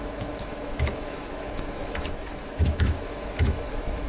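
Typing on a computer keyboard: irregular keystroke clicks, with a few heavier strokes in the second half.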